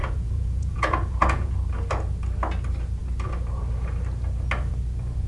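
Small screwdriver ticking and scraping on the screw terminal strip of a Honeywell VISTA-21iP alarm panel as a resistor lead and zone wire are seated and the terminal screw is tightened. There are about a dozen light, irregular clicks over a steady low hum.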